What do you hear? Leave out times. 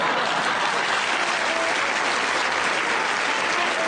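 Studio audience applause that breaks out suddenly and keeps going steadily, with a saxophone playing faintly underneath.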